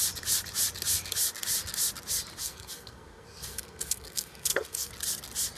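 Spray bottle squirting a fine mist of water in quick, even squeezes, about four a second, with a pause of about a second midway.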